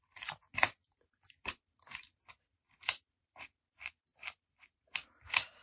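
Rubber cement pickup rubbing dried masking fluid off watercolor paper: short scratchy strokes at an irregular pace, roughly two a second.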